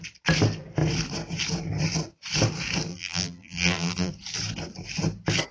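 Stone pestle grinding fried dried chiles de árbol with salt in a volcanic-stone molcajete: a run of rough, gritty grinding strokes with short breaks between them.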